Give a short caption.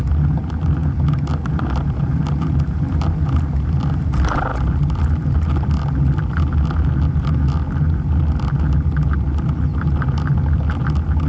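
Steady low rumble of rushing air on a microphone mounted by a road bike's front wheel, mixed with the tyre running on asphalt, with scattered light ticks.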